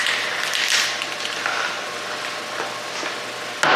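Spray-paint aerosol can being handled with a few light clicks and knocks, then a short burst of spray hiss near the end.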